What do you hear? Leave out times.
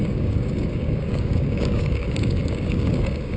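A bicycle rolling along a paved road, heard mostly as wind rushing over the point-of-view camera's microphone.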